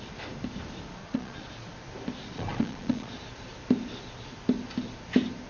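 A pen or stylus writing letters by hand on a hard surface: about a dozen short, irregularly spaced taps and scratches as the strokes go down.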